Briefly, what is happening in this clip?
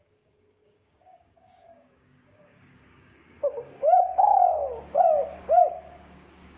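Spotted dove (tekukur) cooing in four phrases. Each phrase has about four coos.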